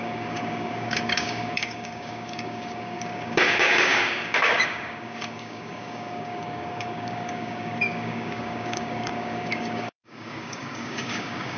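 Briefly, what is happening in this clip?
Thin sheet-steel duct segments being bent and fitted by hand on a steel workbench: scattered metallic clanks and knocks.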